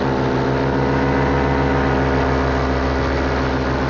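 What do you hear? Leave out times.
Paramotor engine and propeller running steadily under power.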